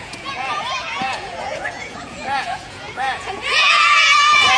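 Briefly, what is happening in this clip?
Children's voices shouting and calling out.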